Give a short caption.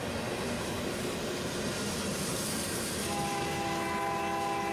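Freight cars rolling past at close range.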